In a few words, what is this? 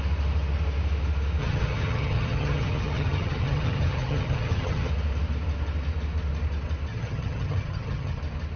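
boat engine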